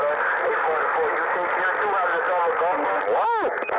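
A distant station's voice received over a President HR2510 radio on 27.025 MHz (CB channel 6), thin and noisy with the words unclear. Near the end a tone swoops up and back down.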